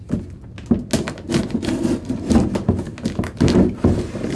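Folding knife cutting the packing tape on a cardboard box, with irregular scraping and crinkling of tape and cardboard and a couple of louder knocks a little past halfway.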